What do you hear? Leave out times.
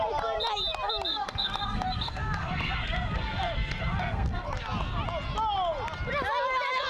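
Several children shouting and yelling excitedly over one another, their high voices overlapping throughout, over a steady low rumble.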